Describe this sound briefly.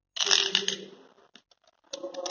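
Blue plastic snap-off utility knife being handled while a new blade is fitted and slid out: a series of sharp plastic clicks from the slider ratchet and parts snapping together, with stretches of plastic and metal scraping in between.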